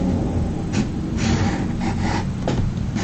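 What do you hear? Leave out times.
Felt-tip permanent marker rubbing across a canvas board in short, quick strokes as lines are inked over a pencil sketch.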